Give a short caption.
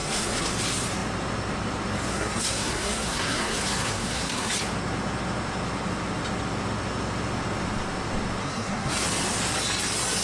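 Compressed air hissing from an air hose nozzle in three long blasts.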